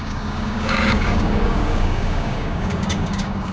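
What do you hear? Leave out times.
Small metal clicks and scrapes of bolts and nuts being fitted by hand through an exhaust tip to hold a homemade paint-can silencer.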